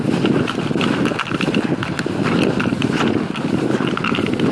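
Footsteps swishing and crunching through rough, tussocky bog grass at a walking pace, with small sharp clicks among the steps.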